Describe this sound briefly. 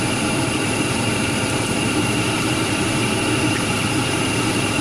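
Chinese mini lathe running while its motor-driven compound slide feeds the cutting tool along a long taper in mild steel.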